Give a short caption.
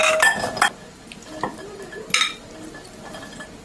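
A metal spoon and glass bowls clinking as salad is spooned from one glass bowl into another.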